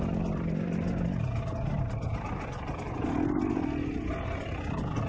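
Dirt bike engine running, its pitch shifting up and down with the throttle.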